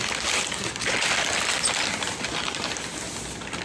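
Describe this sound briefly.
Paper sandwich wrapper crinkling as the sandwich is handled and bitten into, in several bursts.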